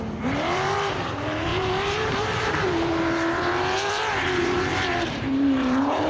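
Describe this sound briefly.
Off-road race buggy's engine revving hard and easing off again and again while driven flat out on a dirt track.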